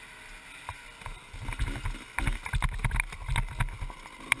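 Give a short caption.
1996 Honda CR250's single-cylinder two-stroke engine revving up and down as the bike is ridden hard, with wind buffeting the microphone and repeated knocks from the bike crossing rough ground.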